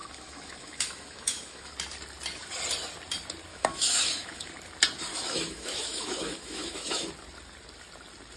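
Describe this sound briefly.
Country chicken frying in a large iron kadai.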